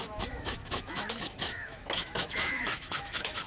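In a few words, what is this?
fish scaler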